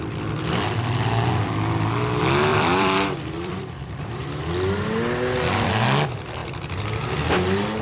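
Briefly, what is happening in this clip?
Several demolition derby cars' engines revving hard, their pitch rising and falling again and again as they accelerate and back off, with sharp bangs of cars crashing into each other scattered through.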